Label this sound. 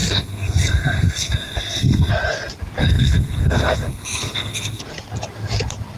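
footsteps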